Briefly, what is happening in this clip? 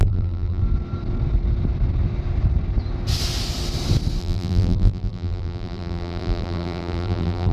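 CSR SDA4 diesel-electric locomotive running coupled to a cement wagon train.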